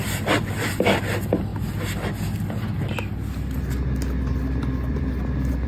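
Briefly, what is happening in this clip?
Hands kneading soft, sticky dough against a plastic bowl: irregular soft squelches and scrapes.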